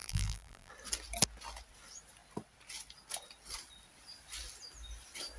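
Footsteps through dead leaves, brambles and undergrowth: irregular crunches and sharp twig snaps, with a low thud near the start.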